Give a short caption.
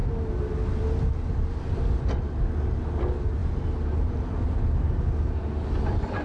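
Crawler bulldozer working.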